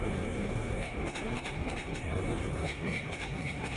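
Spray-foam gun applying closed-cell polyurethane foam insulation to a steel tank: a steady, loud hiss with rapid, irregular sputtering.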